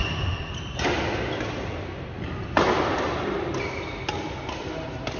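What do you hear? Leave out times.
Badminton rackets striking a shuttlecock in a doubles rally: a handful of sharp hits.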